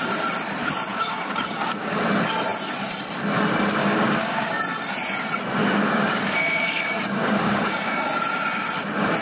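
Bandsaw running and cutting a slot into a plywood sidewall: a steady rasp of the blade through the wood over the machine's running sound, with small dips in loudness as the board is fed.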